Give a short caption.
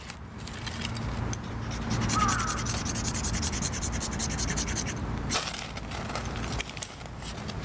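Ferrocerium fire-starter rod scraped again and again over kindling to throw sparks.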